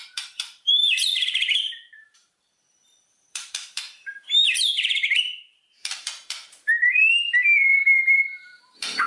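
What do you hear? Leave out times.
White-rumped shama singing loud bursts of whistled phrases that slide up and down in pitch, separated by short pauses.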